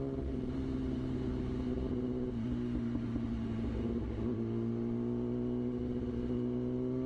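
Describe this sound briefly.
Kawasaki ZX-10R's inline-four engine running steadily under light throttle, its pitch rising and falling gently with small throttle changes.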